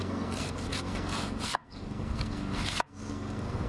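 Chef's knife slicing a fennel bulb very thin on a wooden cutting board: steady scraping strokes of the blade through the bulb and against the board, with brief breaks about two and three seconds in.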